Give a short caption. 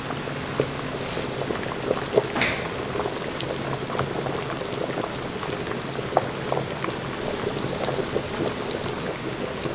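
A pot of goat soup bubbling at a steady rolling boil, with many small pops.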